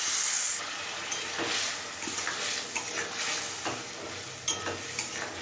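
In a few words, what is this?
frying masala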